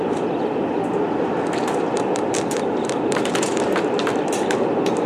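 Airsoft guns firing across the field: scattered sharp pops and short quick runs of shots, with a flurry about three and a half seconds in, over a steady noisy background.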